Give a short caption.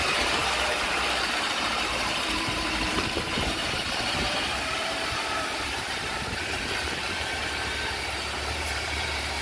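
Small crawler bulldozer's diesel engine running steadily as the dozer pushes soil.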